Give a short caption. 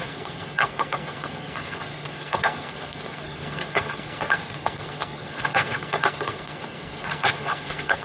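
Irregular sharp clicks and light tapping of a metal crochet hook against a clear plastic takeout cup as single crochet stitches are worked through holes punched around its rim.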